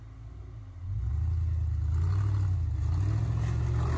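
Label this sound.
vehicle engine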